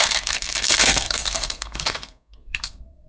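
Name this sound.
foil wrapper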